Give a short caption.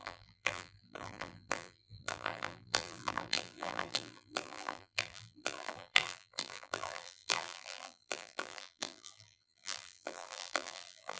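A plastic spatula stirring chicken livers in a frying pan of adobo sauce thickened with cornstarch.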